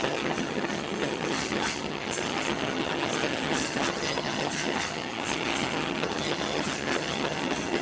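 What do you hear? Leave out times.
Freight train's container flatcars rolling past at steady speed, with a continuous rumble and a clickety-clack of wheels over rail joints.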